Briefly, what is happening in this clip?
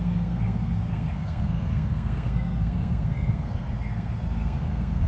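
Outdoor ambience: a low steady rumble with faint, short bird chirps scattered throughout, over a thin, steady high-pitched hiss.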